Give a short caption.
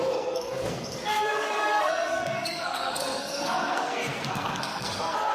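Live sound of a basketball game on a hardwood gym floor: the ball bouncing on the boards amid players' and coaches' shouts, all echoing in a large hall.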